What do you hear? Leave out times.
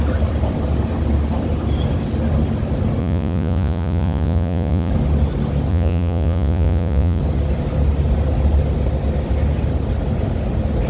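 Escalator running.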